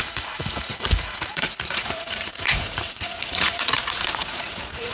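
Irregular clicks and rustles of close handling noise, a dozen or so sharp taps at uneven spacing, loudest about two and a half and three and a half seconds in.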